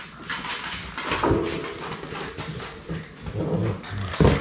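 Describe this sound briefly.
Six-week-old Labrador Retriever puppies playing, with puppy vocal sounds among irregular scuffles and knocks as they jump and tug at a dangled towel.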